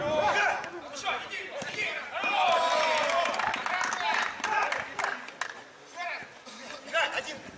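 Footballers shouting and calling to each other during play, with several short thuds of the ball being kicked.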